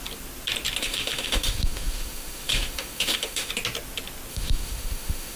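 Computer keyboard typing: quick runs of key clicks with short pauses between them, and one heavier keystroke about four and a half seconds in.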